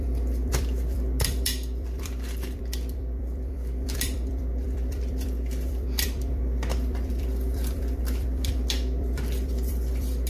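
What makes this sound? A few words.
kitchen tongs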